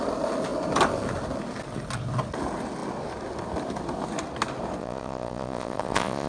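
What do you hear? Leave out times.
Skateboard wheels rolling over rough street pavement, a continuous rumble, with several sharp clacks of the board striking the ground scattered through it.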